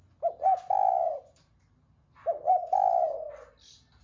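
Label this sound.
dove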